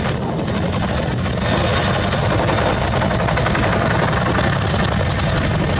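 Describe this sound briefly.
CH-47 Chinook tandem-rotor helicopter flying past low, its twin rotors giving a loud, steady, rapid blade chop over the engine noise.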